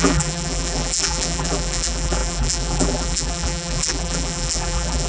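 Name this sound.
bearing balls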